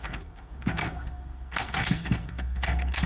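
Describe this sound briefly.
Olympia SM2 manual portable typewriter being typed on: sharp key and type-bar strikes in quick runs broken by short pauses.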